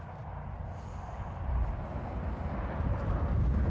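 Wind buffeting an outdoor microphone: an uneven low rumble that swells in gusts and grows louder in the second half.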